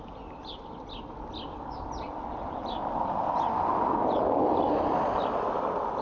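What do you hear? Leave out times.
Small birds chirping over and over in short, high calls above a steady background hush.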